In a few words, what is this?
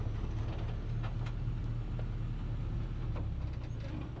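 truck engine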